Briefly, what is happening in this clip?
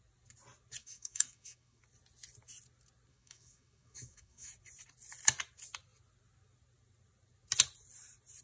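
Paper stickers being handled on a planner page: light rustling of paper and a handful of sharp clicks and taps as a sticker is peeled, positioned and pressed down by hand.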